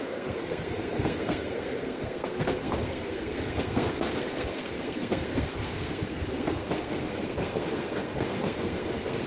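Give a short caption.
A JR Hokkaido Lilac limited express train running at speed, heard from inside the carriage.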